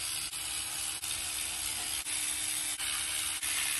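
A loud, steady rushing hiss with a faint steady hum beneath it, dipping briefly a few times and cutting off sharply about three and a half seconds in.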